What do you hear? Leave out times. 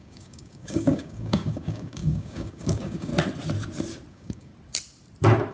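Cardboard shipping box being handled and opened by hand: scraping and tearing of the tape and flaps, with a few sharp clicks and knocks among the rustling.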